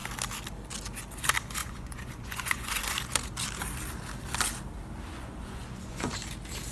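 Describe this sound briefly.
Paper rustling and crinkling as strips of coloured paper are folded into concertina springs and handled.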